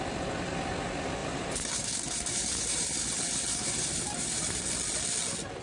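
Electric arc welding on a steel go-kart frame: a crackling, sizzling hiss that starts about two seconds in, holds for about four seconds and cuts off shortly before the end.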